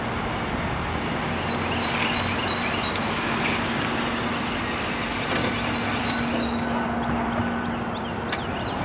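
An Oldsmobile sedan pulls into a parking space with its engine running. The steady engine hum stops about seven seconds in, and the driver's door opens with a sharp click near the end.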